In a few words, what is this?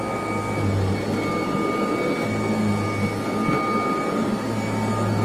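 vacuum cleaner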